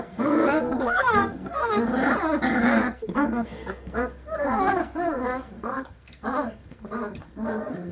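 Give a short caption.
A litter of 19-day-old Great Dane puppies crying and yelping as they play, many short rising and falling cries overlapping.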